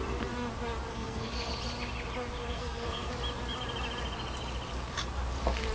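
A bee buzzing as it flies among flowering manzanita: a faint, steady wing hum that wavers slightly in pitch.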